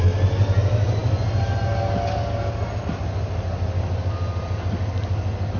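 Passenger coaches of a departing diesel-hauled train rolling past at close range: a steady low rumble of wheels on the rails, easing off slightly toward the end.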